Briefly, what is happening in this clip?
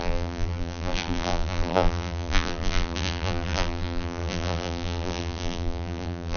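Irregular light clicks and scrapes from a screwdriver and fingers working the terminal screws and plastic bodies of miniature circuit breakers in a distribution board.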